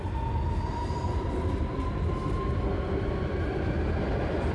Soundscapes > Indoors
Train Whirring
The sound on an MRT (Mass Rapid Transit) Train in Singapore